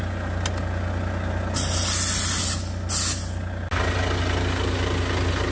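Compressed air hissing in two loud bursts, about two and three seconds in, cutting off abruptly, as a truck's air-brake hose coupling is connected to the trailer. A truck engine idles steadily underneath.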